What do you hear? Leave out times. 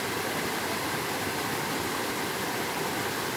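Small waterfall spilling into a shallow rock pool: a steady, even rush of falling water.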